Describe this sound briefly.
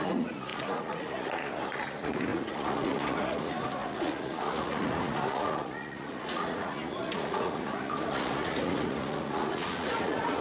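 Busy bowling alley: a steady murmur of voices with frequent short knocks and clatters of balls and pins from the lanes.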